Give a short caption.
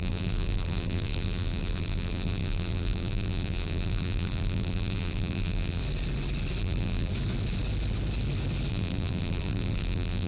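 Steady loud running noise of a train, heard from the driver's cab, with a constant high whine.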